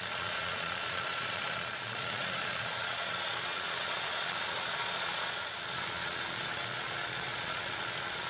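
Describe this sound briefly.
Power tool spinning a Scotch-Brite abrasive wheel, running steadily with a high whine while black spray paint is scrubbed off an aluminium bicycle quill stem.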